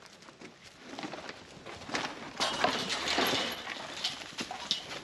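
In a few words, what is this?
cattle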